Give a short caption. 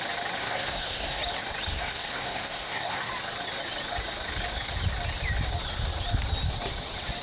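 Steady high-pitched chorus of insects.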